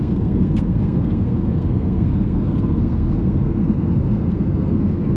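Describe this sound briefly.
Airbus A380 airliner cabin noise: a steady low rumble of engines and rushing air, unchanging throughout.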